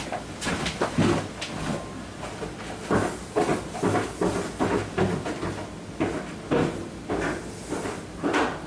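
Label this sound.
knocking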